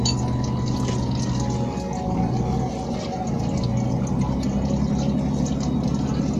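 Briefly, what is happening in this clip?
Used engine oil draining in a steady stream into a container during an oil change.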